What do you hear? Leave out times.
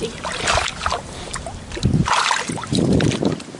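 Shallow seawater splashing in irregular bursts as a spotted scat thrashes at the surface and metal tongs stab and drag through the water after it.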